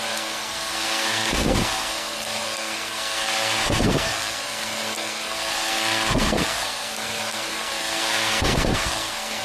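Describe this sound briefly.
Antique electric desk fan running with a steady motor hum and rushing air.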